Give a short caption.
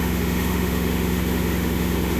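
Kubota compact tractor's diesel engine running at a steady speed while the tractor drives along. It holds the same even drone throughout, with no change in pitch or loudness.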